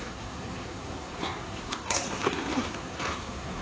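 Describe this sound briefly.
Crisp panipuri (golgappa) shells crunching and cracking in the mouth, with wet chewing. Faint.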